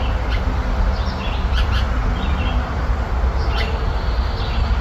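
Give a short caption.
Small birds chirping: short, high chirps come again and again at irregular intervals over a steady low rumble.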